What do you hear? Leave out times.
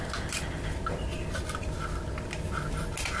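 Small screwdriver turning the terminal screw of a plastic electrical socket to clamp the phase wire, with scattered light clicks and scrapes of metal on plastic.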